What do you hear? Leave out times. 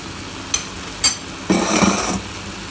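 A pot of instant noodles at a rolling boil, giving a steady bubbling hiss.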